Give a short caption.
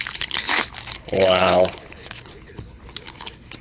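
Foil trading-card pack wrappers crinkling and tearing as packs are opened and handled, in bursts of crackle with sharp snaps.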